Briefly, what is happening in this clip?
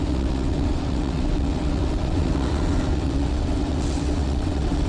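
Steady in-cab noise of a truck driving at highway speed: a low engine drone with a steady hum and tyre noise on the wet, snowy road.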